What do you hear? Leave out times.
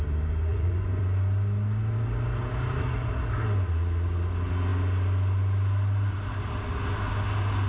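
Car driving uphill: a steady engine drone with road noise, the engine note stepping up and down in pitch several times as the car shifts gear and changes speed.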